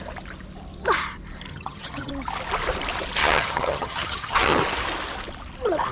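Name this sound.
water splashing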